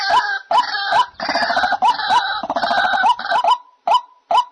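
White-breasted waterhen calling its repeated croaking "ruak ruak" notes, first in a fast, crowded run. About four seconds in, the calls settle into single notes about twice a second.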